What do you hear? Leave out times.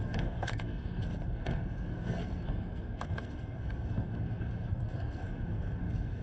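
Scattered small clicks and knocks of a fish being unhooked and handled on a plastic measuring board in a kayak, over a steady low rumble.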